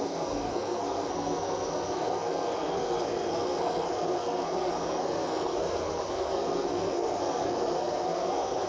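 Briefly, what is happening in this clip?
A motor running steadily with a droning whine.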